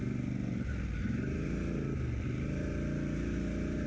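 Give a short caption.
Polaris Sportsman 1000XP ATV's twin-cylinder engine running under throttle while riding, its pitch rising and falling over and over as the throttle is worked on and off.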